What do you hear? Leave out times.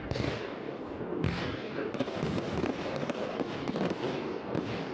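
Fireworks display: aerial fireworks bursting in a continuous barrage, many sharp bangs following close on one another and overlapping without a pause.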